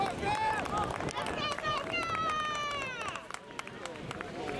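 Players and onlookers shouting across an open rugby pitch, several voices overlapping, with one long call falling in pitch about two seconds in.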